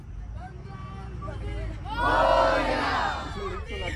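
A busload of schoolchildren shouting together in one loud group shout about two seconds in, after a moment of scattered chatter. A low steady rumble from the bus runs underneath.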